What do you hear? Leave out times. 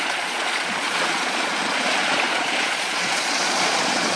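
Steady, even rushing noise of outdoor ambience.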